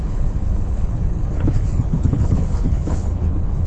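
Inside the cab of a tractor truck on the move: the steady low rumble of the diesel engine with tyre hiss from the wet road. A few short, faint ticks come partway through.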